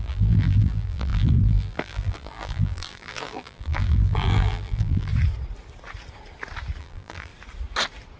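Footsteps on dry, cracked soil, with scattered short clicks, amid two long spells of deep rumbling from wind and handling on a phone's microphone as it is carried along.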